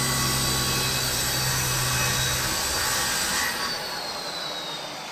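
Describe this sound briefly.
Corded circular saw cutting through a plywood sheet.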